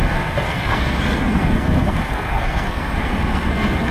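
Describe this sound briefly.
Steady wind noise on the microphone over a small open fishing boat, with water washing against the hull.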